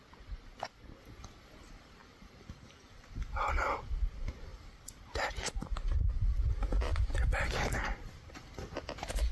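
Low, hushed voices with rustling and clicking handling noise and a low rumble on the microphone, starting about a third of the way in and getting busier in the second half.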